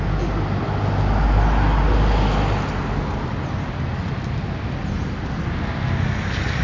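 Road traffic passing: a steady rush of cars going by, with a low rumble that eases after about three seconds.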